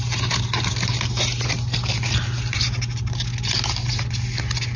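Small handling noises: faint rustles and scattered light clicks as a braided MagSafe charging cable is picked up and moved, with one sharper click a little before the end. A steady low hum runs underneath.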